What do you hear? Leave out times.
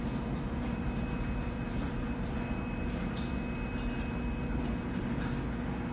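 Steady low background hum and noise, broken by a few brief rustles and knocks.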